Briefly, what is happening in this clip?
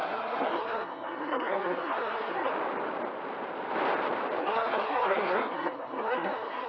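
Rushing airflow buffeting the onboard action camera's microphone on an RC glider in flight, a steady roar that swells and eases as the plane's speed and the wind change.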